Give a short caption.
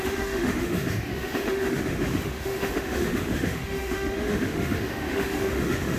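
Freight train of oil tank cars rolling past close by. The steel wheels click over the rail joints in a steady, evenly repeating clickety-clack over a continuous low rumble.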